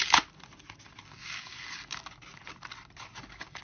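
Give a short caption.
Mascara packaging being torn and pulled open by hand, crinkling and crackling.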